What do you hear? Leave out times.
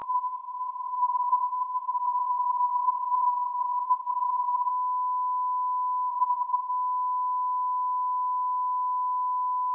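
Continuous, steady 1 kHz sine-wave test tone: the line-up reference tone that goes with a colour-bar test card.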